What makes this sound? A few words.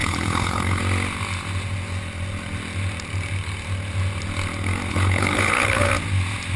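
motorcycle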